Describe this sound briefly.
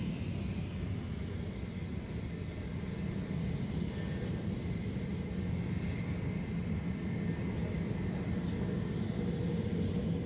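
USAF Thunderbirds F-16 jet engines running as the jets taxi: a steady rumble with a faint high whine over it.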